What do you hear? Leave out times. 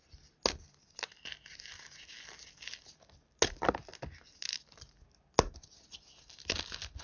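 Blocks of gym chalk crushed by hand: dry crunching and crumbling with irregular sharp cracks as the blocks break apart, and powdery rustling in between.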